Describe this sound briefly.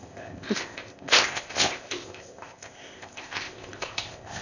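Clear plastic bag of dried-meat dog treats crinkling in irregular bursts as a Pomeranian tugs at a treat held inside it.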